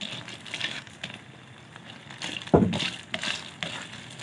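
Freshwater snails in their shells being stirred with a spatula in a steel wok: an irregular clatter and scrape of shells against the pan, with one louder knock a little past halfway.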